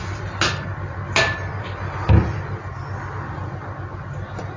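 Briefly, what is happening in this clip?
A spoon knocks against a stainless steel mixing bowl while cake batter is stirred.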